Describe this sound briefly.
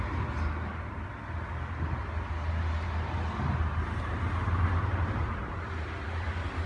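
Steady low background rumble with a soft hiss over it.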